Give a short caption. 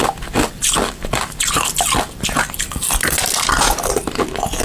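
Thin, hollow ice shells being bitten and chewed: a dense, continuous run of sharp crunching and crackling as the ice breaks up.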